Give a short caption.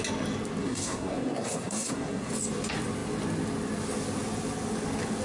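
Butter sizzling and hissing as it is spread with a knife over hot Turkish toast sandwiches on a ridged contact grill, over a steady low hum.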